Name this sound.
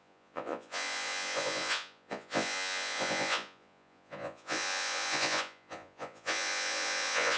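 electric screwdriver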